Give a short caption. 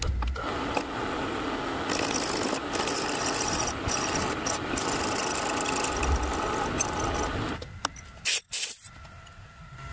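A drilling machine running with a twist drill cutting into a steel bar, re-drilling at a slightly larger diameter a hole that drifted off position. The cutting sound grows louder in several long stretches and drops back between them.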